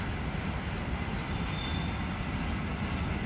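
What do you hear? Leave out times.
Container train wagons rolling past on the rails, a steady low rumble of wheels and running gear.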